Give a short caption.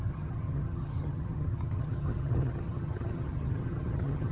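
Steady low rumble of a moving vehicle in travel.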